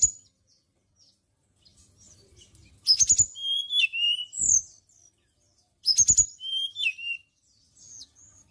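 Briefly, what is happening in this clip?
Hill blue flycatcher singing in short bursts of high, quick whistled notes that slide up and down, with sharp knocks and wing flutters between phrases as it moves about the cage.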